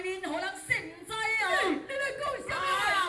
Beitou, Taipei - Taiwanese Opera
Taiwanese Opera, Zoom H4n + Soundman OKM II